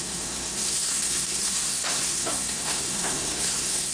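Chopped green onion and garlic sizzling in a stainless steel skillet as they sauté, the sizzle growing louder about a second in. A few light knocks of a utensil come in the middle.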